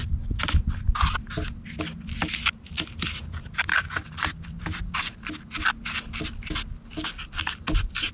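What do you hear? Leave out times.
Kitchen knife chopping vegetables on a plastic cutting board: repeated irregular sharp taps of the blade on the board, with short scraping slices through tomato and bell pepper.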